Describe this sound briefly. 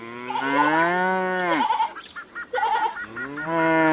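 Cattle mooing: a run of about six long moos, one after another, each rising and falling in pitch.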